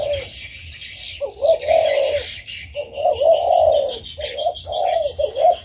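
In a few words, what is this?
dove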